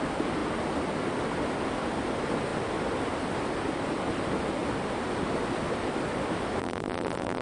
福興村, Ji'an Township - Farmland irrigation waterways
Farmland irrigation waterways, Streams of sound, Hot weather
Zoom H2n MS+XY
Ji-an Township, 花23鄉道